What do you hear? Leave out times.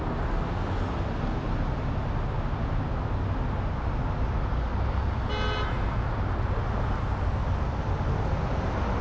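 Car driving along a city street: steady road and engine noise, with the engine's pitch rising and falling as it speeds up and slows.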